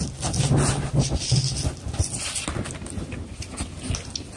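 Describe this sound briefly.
Handling noise: irregular rustling and scraping of a neoprene belly band holster being worked by hand, with a few light knocks.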